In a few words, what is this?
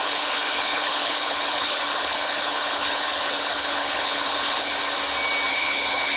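electric drill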